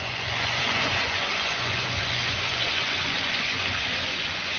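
Coconut milk poured in a thin stream onto pork cooking in a hot pot, with a steady sizzling hiss.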